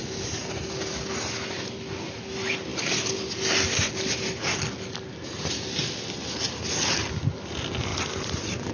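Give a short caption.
Eggplant leaves rustling and crackling as they brush against the camera while it moves through the plants.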